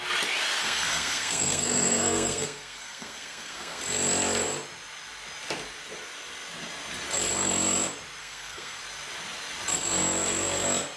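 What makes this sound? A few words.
demolition hammer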